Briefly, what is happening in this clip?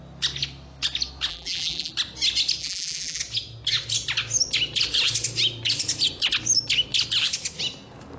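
Long-tailed shrike calling: fast, harsh chattering notes.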